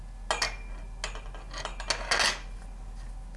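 Metal clinks and clanks of a C-stand's grip head (knuckle) and arm being handled and set back onto the top of the stand: a handful of short sharp clicks, the loudest knock about two and a half seconds in.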